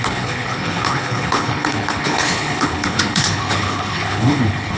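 Metal spoon clinking against the inside of a glass jug while stirring liquid: a quick, irregular series of sharp clicks that stops about three and a half seconds in.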